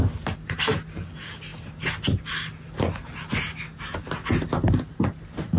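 Soft thumps and scratchy scuffling of a cat pouncing, rolling and scrambling on carpet after a wand toy.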